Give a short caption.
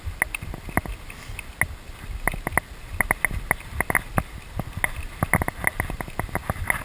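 Rigid singlespeed 29er mountain bike descending fast over bumpy dirt and grass: tyre rumble with many sharp rattles and knocks as the unsuspended bike hits bumps, and wind buffeting the microphone.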